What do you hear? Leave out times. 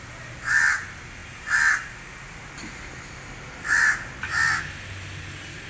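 A crow cawing.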